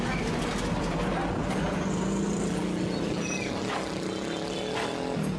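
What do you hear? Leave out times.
Sumitomo SH210 hydraulic excavator working: its diesel engine runs steadily under load while the bucket digs and scrapes through soil, with scattered knocks and clunks.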